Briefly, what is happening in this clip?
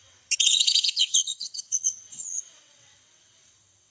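Orange-headed thrush singing.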